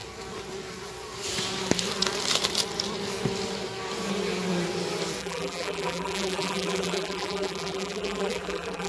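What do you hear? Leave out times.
Carpathian honeybees buzzing at a hive entrance.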